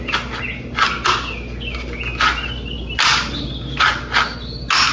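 Kydex holster clicking as a Glock 48 pistol is worked in and out of it: a series of about ten sharp plastic snaps, the loudest two about halfway through and near the end. Birds chirp faintly in the background.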